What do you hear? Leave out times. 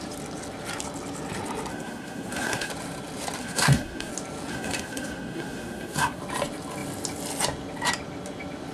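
A glass bowl set down into a stainless steel bowl.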